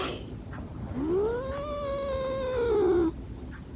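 Domestic cat giving one long, drawn-out meow of about two seconds, starting about a second in, rising and then falling in pitch before cutting off. A brief breathy noise comes just before it at the start.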